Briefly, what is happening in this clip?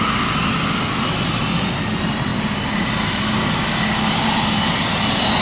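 Boeing 717's twin BMW Rolls-Royce BR715 turbofans whining at taxi power as the jet taxis past.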